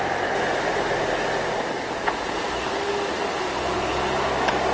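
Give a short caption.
Loaded light diesel trucks driving through a hill-road bend.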